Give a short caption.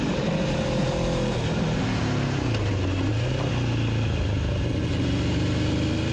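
Aprilia Tuono sport motorcycles ridden hard, engines revving up through the gears again and again with the pitch rising in sweeps and dropping back at each shift or when rolling off, over steady wind and tyre noise.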